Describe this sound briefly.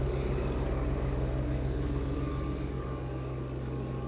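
Ammann tandem asphalt roller's diesel engine running steadily as the roller moves over fresh asphalt, passing close by.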